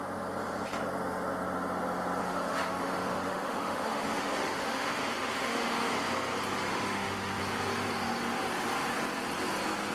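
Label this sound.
truck engine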